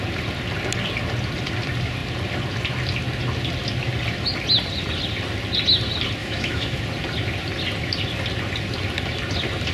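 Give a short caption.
Steady rain falling.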